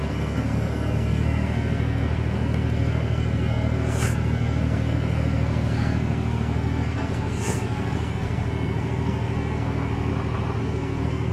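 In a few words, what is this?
diesel engine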